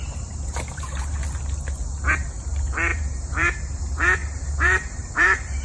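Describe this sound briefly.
A duck quacking.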